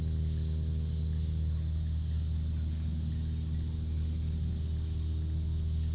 Union Star Rd, West Fork, AR, USA - Late Afternoon under a bridge
Lazy, late afternoon recording from under a bridge as day turns into evening in West Fork, Arkansas. It's about 88 degrees F. There's a small stream running through the large, open-ended concrete box of the bridge. Birds, insects, surprising frogs in the middle, evening cicada chorus starting to come on at the end of the recording. Occasional cars driving overhead and distant propeller planes.